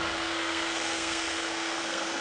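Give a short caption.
Miele Triflex HX1 cordless stick vacuum starting up on its medium suction setting.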